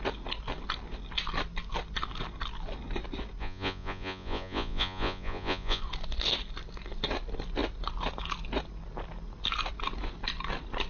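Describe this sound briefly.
Close-miked crunching and chewing of chili-seasoned lotus root slices bitten off a skewer: a dense, irregular run of crisp crunches.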